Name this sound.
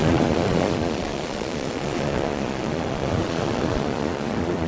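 ocean waves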